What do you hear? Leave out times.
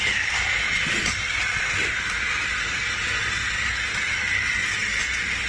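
Battery-powered Takara Tomy Plarail toy locomotive running round plastic track: a steady high whir of its small motor and gears, with light clicks from the wheels, swelling slightly at times.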